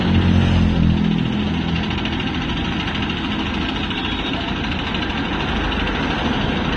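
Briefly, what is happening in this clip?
Diesel engine of an ACE 12XW pick-and-carry crane running steadily while the crane holds a suspended load.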